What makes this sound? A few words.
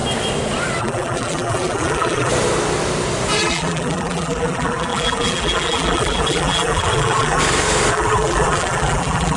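horn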